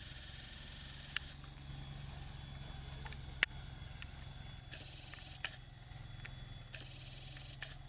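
Diesel locomotive hauling a freight train of tank wagons, its engine a steady low rumble heard from a distance. Two sharp clicks cut in, about one and three seconds in.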